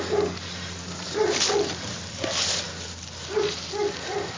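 A dog barking repeatedly, mostly in quick pairs of barks, with two short bursts of hiss in the middle and a steady low hum underneath.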